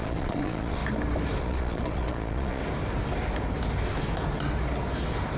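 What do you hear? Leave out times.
Naked mole-rats moving and bumping against each other inside a clear plastic tunnel tube: scattered light clicks and knocks over a steady low hum.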